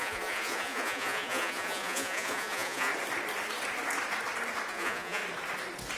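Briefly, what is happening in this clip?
Audience applauding.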